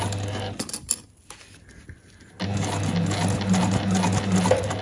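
Electric sewing machine stitching slowly along a zipper seam. It runs for under a second, stops for a couple of seconds, then runs steadily again from about two and a half seconds in, stopping near the end.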